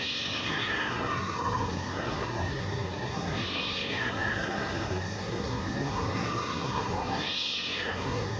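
Two cats in a face-to-face standoff yowling at each other: three long, wavering calls, one after another, each rising and falling in pitch. This drawn-out yowling is the warning call of a territorial cat fight about to break out.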